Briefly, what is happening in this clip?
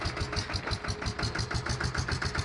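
Small Pasquali tractor's diesel engine running under load as it pulls a loaded trailer, with a fast, even pulsing beat.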